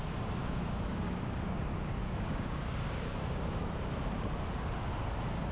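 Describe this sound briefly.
Steady wind rush on the microphone of a moving motor scooter, over the scooter's running engine and the hiss of tyres on a wet road.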